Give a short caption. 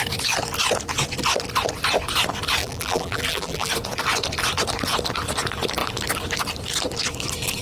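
A corgi chewing crunchy food.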